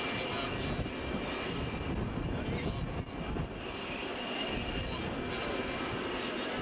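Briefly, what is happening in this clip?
Steady aircraft engine noise with a faint whine, mixed with crowd voices, starting abruptly from silence.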